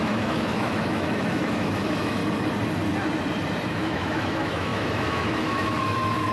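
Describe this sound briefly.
Norfolk Southern double-stack intermodal train's loaded well cars rolling past steadily, steel wheels running on the rails, with a steady tone held over the rumble throughout.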